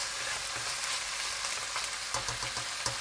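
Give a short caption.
Diced chicken breast, fried onion and ground walnuts sizzling steadily over high heat in a nonstick pot, stirred with a spatula.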